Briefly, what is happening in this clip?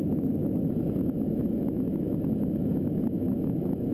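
Steady, loud drone of a Beechcraft King Air 300's twin turboprop engines and propellers, heard inside the cockpit in flight.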